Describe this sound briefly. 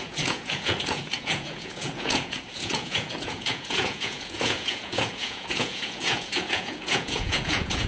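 Hand-operated cashew-shell cutting machines clacking in a rapid, irregular stream as steamed cashew nuts are cut open.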